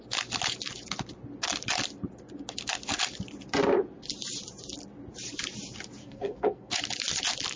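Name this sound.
card pack wrapper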